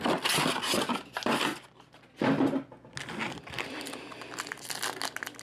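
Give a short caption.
Foil wrappers of trading-card packs being handled, torn open and crinkled by hand, in irregular bursts.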